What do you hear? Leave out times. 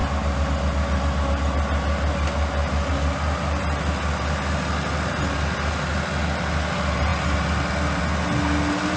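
Komatsu crawler bulldozer's diesel engine running as it pushes dirt and gravel.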